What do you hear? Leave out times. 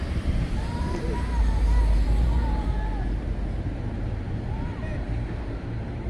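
Street traffic.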